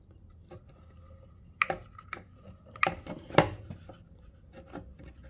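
A few sharp clicks and knocks of hands working the control lever and linkage on a 5 hp Briggs & Stratton engine, loudest about one and a half seconds in and again two and a half to three and a half seconds in, with quieter stretches between.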